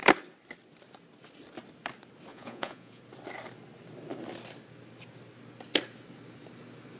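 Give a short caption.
Skateboard tricks on a concrete sidewalk.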